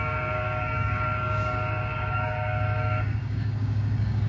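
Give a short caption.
Diesel freight locomotive's air horn sounding a several-note chord at a road grade crossing.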